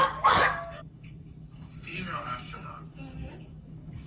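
A loud, sharp dog-like yelp in the first second, then a quieter wavering whine about two seconds in, from something the man on the bed cannot place.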